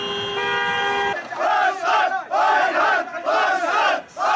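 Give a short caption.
Many car horns sounding together in long, held, overlapping blasts from a line of cars.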